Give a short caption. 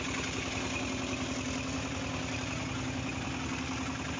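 Small stationary engine running steadily at a constant speed, driving a centrifugal pump that sucks mud through a suction hose out of a water-intake basin. An even, unbroken running sound.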